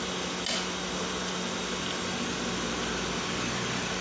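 A single sharp click about half a second in, a multimeter probe tip tapping against the TV panel's circuit board, over a steady low hum.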